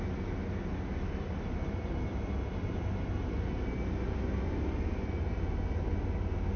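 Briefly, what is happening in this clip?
Diesel engines of several LiuGong single-drum road rollers running together, a steady deep rumble.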